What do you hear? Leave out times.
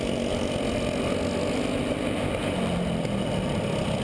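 Racing kart engine heard close up from onboard, running hard with its pitch rising and falling over and over as the kart accelerates and eases off around the track.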